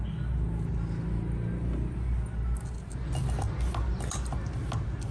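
LongBeach plastic syrup pump on a caramel syrup bottle being pushed down and released: a quick run of sharp plastic clicks in the second half, the loudest about four seconds in, over a low steady hum.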